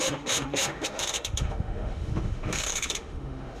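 Ratchet wrench clicking in a quick run of strokes, about four a second, then metal rubbing and scraping with a short rasp near three seconds in. It is tightening the nut that secures a new tie rod end on the front steering linkage.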